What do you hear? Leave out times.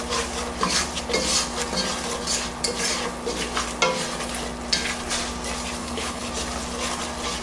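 A slotted spatula stirring and scraping a butter-and-flour roux in a saucepan on the stove, with light sizzling and repeated clicks against the pan.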